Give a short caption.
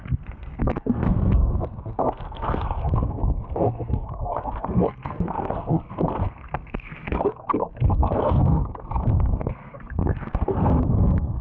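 Muffled, churning gurgle and rumble of turbulent water and bubbles in a waterfall's plunge pool, heard through a GoPro Hero 4 Session held under water. Irregular knocks and surges run through it.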